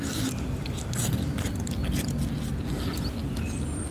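Close-up chewing with short crisp crunches, a person eating crunchy food, over a steady low hum.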